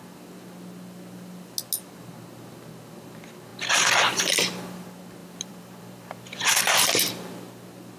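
Two faint clicks, then two short scratchy rustles about a second long and three seconds apart, from a computer mouse being clicked and handled on a desk while the pages of a PDF are advanced. A faint low steady hum lies under it.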